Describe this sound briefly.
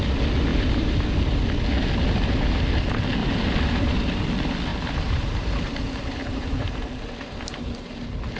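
Wind rushing over the microphone of a handlebar-mounted camera, together with the bike's tyres rolling on a gravel road, as a loaded bikepacking bike rides fast downhill.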